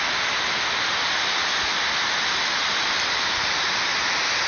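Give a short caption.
Large waterfall plunging steeply over rock: a steady, loud rush of falling white water.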